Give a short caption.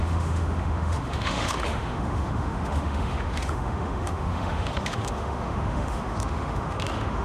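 River water lapping at the shore in irregular small splashes and clicks, a few sharper ones standing out, over a steady low rumble of traffic crossing the bridge.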